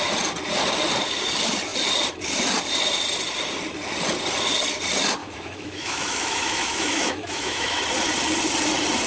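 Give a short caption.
Wood lathe running while a turning tool hollows out the inside of a spinning wooden piece: a continuous scraping cut as shavings spray off, broken by short pauses where the tool eases off.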